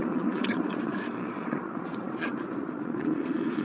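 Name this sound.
chewing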